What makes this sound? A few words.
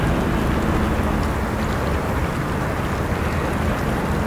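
background music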